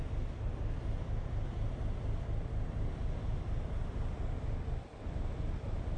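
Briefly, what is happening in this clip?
Wind buffeting the microphone on the deck of an underway cargo ship: a loud, steady low rumble that flutters rapidly, easing briefly a few times.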